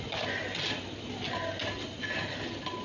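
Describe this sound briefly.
A metal fork clicking and scraping lightly against a non-stick frying pan as it turns over bread triangles frying in ghee, a few irregular clicks over a faint frying hiss.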